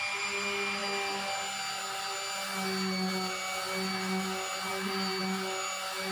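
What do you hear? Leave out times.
Electric orbital sander running steadily with a motor whine, sanding body filler on a car door panel.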